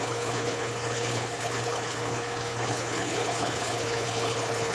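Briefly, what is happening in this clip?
Motorcycle engine running at steady revs while riding, a constant hum with one strong held tone, over rushing wind and road noise.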